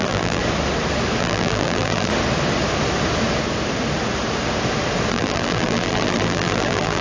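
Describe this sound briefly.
PR 5000 VG marquee washing machine running: a steady, loud, even rush of water and machinery, with a thin high whine over it.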